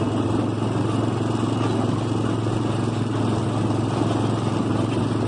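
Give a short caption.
Honda Recon ATV's single-cylinder four-stroke engine running steadily under way at a constant cruising speed.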